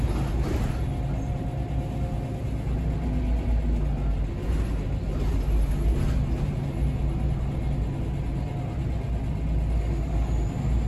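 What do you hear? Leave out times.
Interior of a Scania L94UB city bus under way: its Scania DSC9 diesel engine and ZF Ecomat automatic transmission running with a steady low rumble, the engine note rising and falling with speed. A few brief knocks and rattles from the body come through at intervals.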